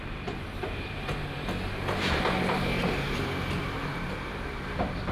Construction site construction sound, Traffic sound, sound of the birds
Zhubei City, 嘉興路199-6號, 7 May 2017